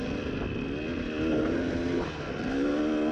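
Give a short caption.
Dirt bike engine revving up and down over and over.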